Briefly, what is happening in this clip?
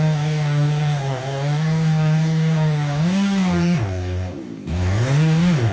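Gas chainsaw cutting wood, its engine revving high and bogging down over and over as the chain bites in and frees.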